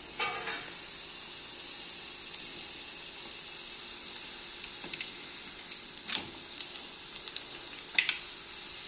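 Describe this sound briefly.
Batter-coated idli pieces deep-frying in hot oil in an aluminium kadai: a steady sizzle with scattered sharp clicks and pops as a metal slotted spoon turns the pieces.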